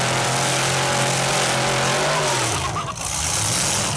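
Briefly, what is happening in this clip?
Demolition derby cars' engines revving hard and very loud. One engine's pitch is held high.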